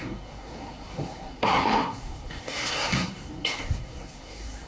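Handling sounds of repotting: gloved hands and a small metal tool knocking and scraping against a ceramic planter and its cardboard box, with soft rustles. The loudest is a sharp knock about one and a half seconds in, with another about a second and a half later.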